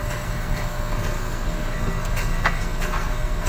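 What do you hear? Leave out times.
Tower crane cab with the crane working: a steady mechanical hum and low rumble, with scattered light clicks and ticks.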